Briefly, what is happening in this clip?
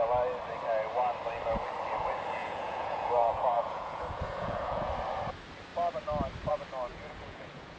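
Narrow-band FM receiver audio from a Yaesu FT-817 tuned to the AO91 amateur satellite's 2 m downlink. Fragments of other amateur stations' voices break in and out between stretches of hiss as the satellite signal fades.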